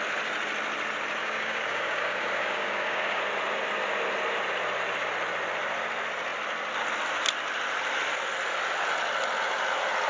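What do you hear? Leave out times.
Ferguson TEA20 tractor's four-cylinder petrol engine idling steadily as it warms up after a cold start.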